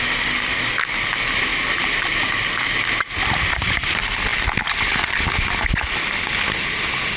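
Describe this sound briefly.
Waterfall water rushing and splashing right at the camera, a steady hiss with many scattered knocks and splashes.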